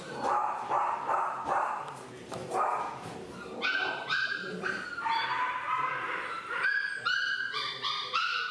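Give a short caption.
Dogs barking and yipping repeatedly, in short high yaps one after another.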